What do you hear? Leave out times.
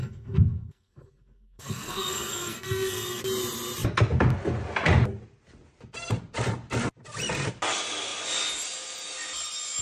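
Cordless drill-driver driving screws through metal brackets into a cabinet panel, in short whining runs that rise and fall in pitch, with stretches of other power-tool noise and knocks of panels being handled.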